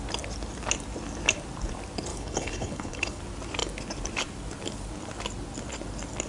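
A person chewing grilled chicken close to the microphone: irregular short mouth clicks and smacks.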